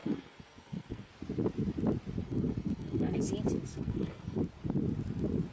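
Wind buffeting the microphone in uneven gusts, a low rumbling noise that starts about a second in and carries on unevenly.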